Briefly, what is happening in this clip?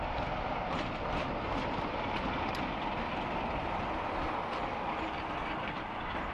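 Diesel locomotives running past with their trains, the engine note steady under the rumble of the rolling stock.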